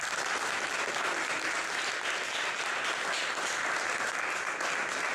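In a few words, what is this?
applause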